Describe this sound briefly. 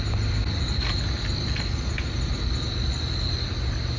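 Night insect chorus.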